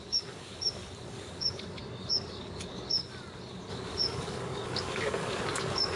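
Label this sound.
chirping animal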